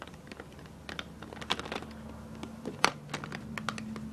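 Plastic makeup containers clicking and clattering against each other as hands rummage through a packed makeup bag: irregular sharp clicks, with a louder knock about three seconds in and another near the end.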